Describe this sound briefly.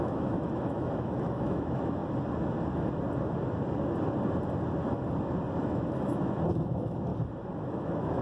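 A car driving at speed on an asphalt highway.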